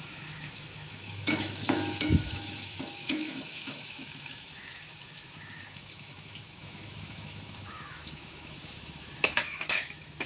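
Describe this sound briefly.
Chopped shallots, garlic, green chillies and curry leaves sizzling steadily in hot oil in a metal kadai as they are sautéed to brown.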